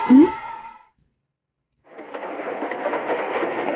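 A brief voiced 'mm-hmm' at the start, then a second of silence. About two seconds in, the steady rattling rumble of a train running starts and continues.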